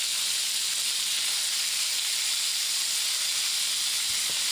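Chopped onion, celery and green pepper sizzling steadily in hot oil in a cast-iron skillet as they sauté.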